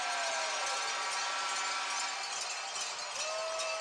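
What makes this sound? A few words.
goal horn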